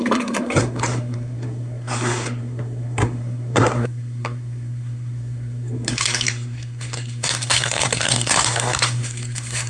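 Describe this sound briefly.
Small plastic spoon stirring and scraping sticky Nerunerunerune candy paste in a plastic tray, heard as irregular short scrapes and clicks.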